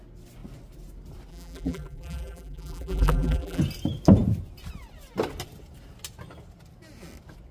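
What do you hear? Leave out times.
Newborn puppies giving a few short whimpers that fall in pitch, mixed with scattered knocks and clatter.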